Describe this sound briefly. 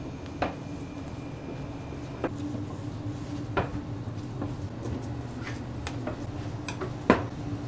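Bakery kitchen work: scattered knocks and clinks of pans and utensils over a steady machine hum.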